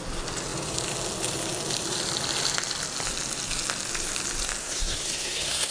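Three thick steaks sizzling steadily in a very hot cast-iron skillet, with fine crackling spatter, as the seared pan goes into the oven under the broiler.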